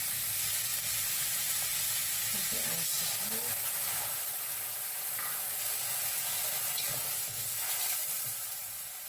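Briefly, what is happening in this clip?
Beef and tempeh sizzling in a stainless steel wok while a metal spatula stirs and scrapes them around the pan, with frequent short clinks of metal on metal.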